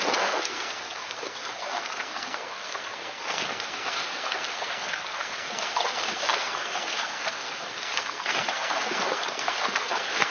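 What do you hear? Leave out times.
Calm sea waves washing in and out, a continuous soft hiss of water that swells gently now and then.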